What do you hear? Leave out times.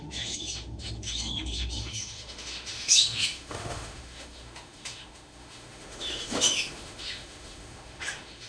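A flock of small aviary birds, budgerigars among them, chirping and chattering without pause.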